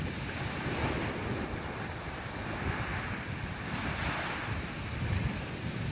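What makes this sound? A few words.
sea waves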